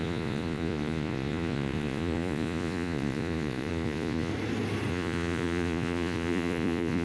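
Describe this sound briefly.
Diesel-hauled passenger train pulling out and rolling past, its coaches rumbling.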